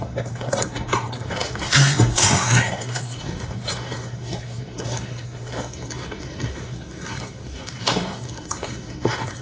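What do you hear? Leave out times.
Drained egg noodles tipped from a stainless steel colander into a pot of creamy sauce and stirred in with a wooden spoon: wet stirring and squishing with scattered knocks against the pot.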